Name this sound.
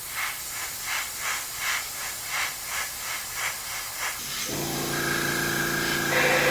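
airbrush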